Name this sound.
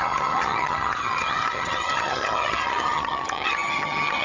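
crowd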